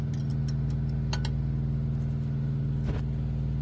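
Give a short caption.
An engine idling steadily, a constant low hum, with scattered light metallic clicks and clinks of an open-end wrench working the nuts on a turbocharger.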